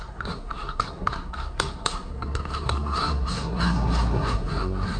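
Threaded flange being unscrewed by hand from the bulb housing of an IKEA Not lamp, giving a faint run of quick, irregular scratching clicks from the turning threads and the hands on the housing.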